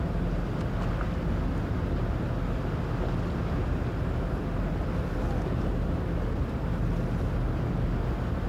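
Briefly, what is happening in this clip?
Low, steady rumble of the MSC Grandiosa cruise ship's engines as it moves slowly past, with a faint steady hum running through it.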